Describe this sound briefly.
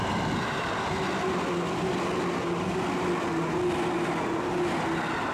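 Seibu Kokubunji Line train rumbling past over a level crossing, wheels on rails, with the crossing's warning bell ringing.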